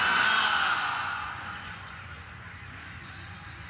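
A large crowd of men answering together, most likely with 'Alhamdulillah', heard through the loudspeakers with echo. It fades over the first two seconds into a low steady hum of the gathering and the sound system.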